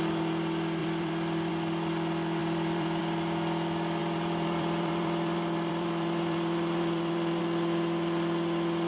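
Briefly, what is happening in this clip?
Corvette ZR1's supercharged V8 held at a steady speed in gear on a chassis dyno, its rear tyre turning the dyno roller. The engine and drivetrain run on one steady pitch, with a faint steady high whine above.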